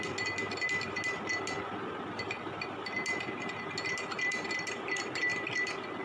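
Metal teaspoon clinking against the inside of a glass tumbler in quick, irregular taps while stirring salt into water to dissolve it, over a steady faint hum.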